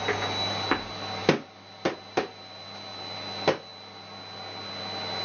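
Miele Complete C3 Powerline canister vacuum cleaner running with a steady high whine over a low hum. Four sharp knocks fall in the middle. The level dips after the first knock and then slowly builds back up.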